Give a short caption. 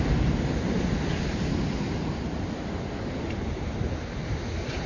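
Sea surf washing against a rocky shore, with wind buffeting the microphone.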